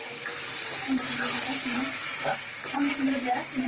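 Raw chicken pieces being stirred through hot spice paste in a metal pot with a metal spatula. The food sizzles steadily, and the spatula scrapes and clacks against the pot several times.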